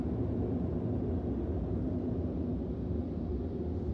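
Automatic car wash air dryers blowing on the car, a steady rush of air heard from inside the car's cabin.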